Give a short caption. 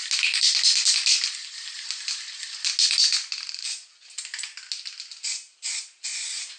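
Aerosol spray-paint can hissing as a coat of paint is sprayed on, in several passes.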